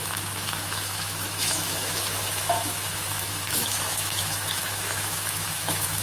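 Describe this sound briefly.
Onion bonda (gram-flour and onion fritters) deep-frying in hot oil.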